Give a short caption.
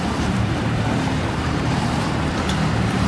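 A motorboat's engine running steadily as it moves across the harbour, a low hum over a steady background hiss.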